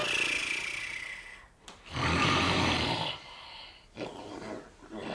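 A man snoring loudly in his sleep: two long, loud snores about two seconds apart, then quieter snoring.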